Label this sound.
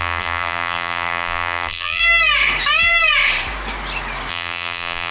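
peacock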